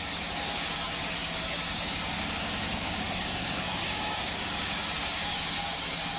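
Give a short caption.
Band sawmill (Bandsaw36 Pandan) running steadily, its machinery humming without pause.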